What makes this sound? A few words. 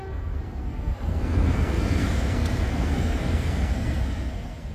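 freight train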